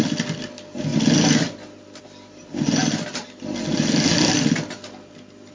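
Sewing machine stitching in four short runs, in two pairs, stopping about four and a half seconds in: the seam being back-tacked to lock its end.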